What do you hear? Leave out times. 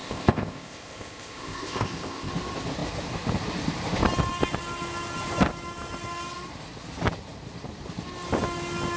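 A WAM4 electric locomotive's horn sounding five long blasts, one after another, as the express runs at speed, heard from a coach behind it. Under the horn, the wheels clack rhythmically over the rail joints and the run makes a steady rushing noise.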